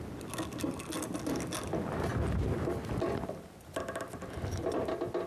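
Hand pop-rivet gun being squeezed repeatedly on a pop rivet through a metal corner on a galvanized sheet-metal box: a run of irregular metallic clicks and creaks as the gun's jaws draw up the rivet's mandrel.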